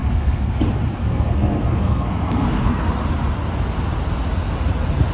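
Road traffic on a city street: a steady low rumble of passing cars.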